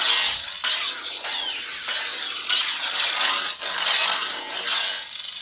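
Proffieboard lightsaber's hilt speaker playing Kyberphonic's 'Darkness' sound font: a crackling, hissing unstable-blade hum that swells about once a second as the blade is swung.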